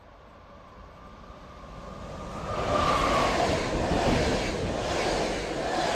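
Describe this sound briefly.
Electric-hauled passenger train passing through a station at speed. It grows louder as it approaches.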